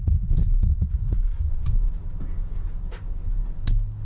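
Low, throbbing rumble with a few scattered soft clicks: handling noise from a handheld camera as it is moved along the wall.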